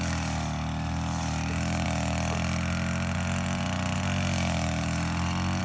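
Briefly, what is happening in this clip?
Petrol brush cutter engine running steadily while cutting grass, its speed wavering up and down as the head meets the grass.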